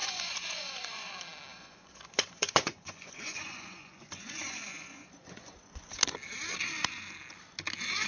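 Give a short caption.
Flywheel-driven toy stunt car whirring in repeated bursts as its wheels are spun up, the whir sliding down in pitch as the flywheel runs down each time. Sharp plastic clicks and knocks come in between.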